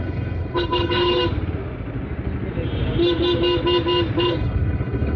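Vehicle horn tooted in short beeps: three quick beeps about a second in, then a rapid string of about six beeps a couple of seconds later. A steady motorcycle engine and road rumble runs underneath.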